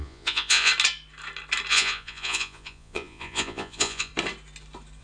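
Steel tube and fittings of a home exercise machine being handled and worked together by hand: irregular metal clicks, knocks and short scrapes.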